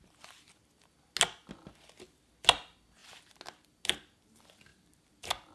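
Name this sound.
slime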